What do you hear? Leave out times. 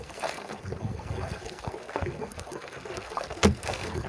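Double-bladed kayak paddle dipping and splashing as a tandem sit-on-top kayak is paddled.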